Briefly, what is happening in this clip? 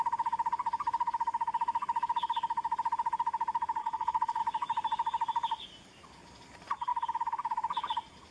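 Looped lure recording of a takur bukit barbet calling.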